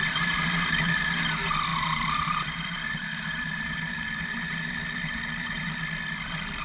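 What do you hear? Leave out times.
Motorcycle engine running as the bike rides a rough, rocky dirt track, the revs rising and falling with the throttle.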